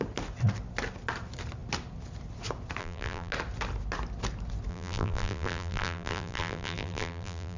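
A deck of tarot cards shuffled by hand, packets passed from one hand to the other: soft, irregular card slaps and flicks, a few each second.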